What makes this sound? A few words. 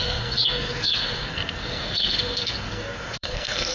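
bird, dog chewing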